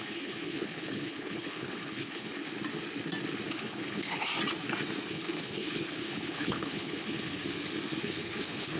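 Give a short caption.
Meat sizzling steadily in a caldero.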